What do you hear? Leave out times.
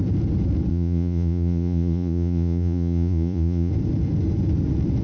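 Steady low roar of a Boeing 777's jet engines and airflow, heard inside the passenger cabin while the airliner climbs after takeoff.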